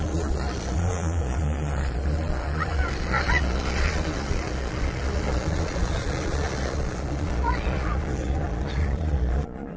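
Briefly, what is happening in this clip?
Steady low rumble of wind on the microphone, with faint distant voices and calls from people on the sledding slope.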